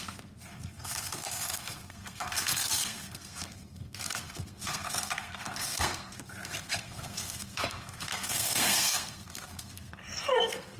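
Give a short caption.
Corgi tearing and chewing a flat sheet of cardboard with its teeth.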